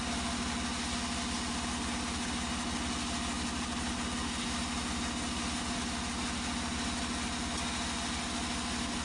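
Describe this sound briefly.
Band sawmill's engine running steadily at idle, with a rapid, even low pulsing and a steady hum, while the blade turns without cutting.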